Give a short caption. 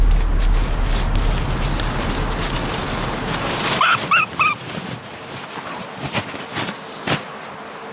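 A rabbit squealing in distress as a northern goshawk seizes it.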